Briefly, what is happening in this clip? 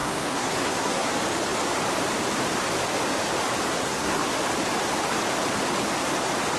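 Steady rush of water from a mountain stream tumbling over a waterfall and rapids, an even hiss with no breaks.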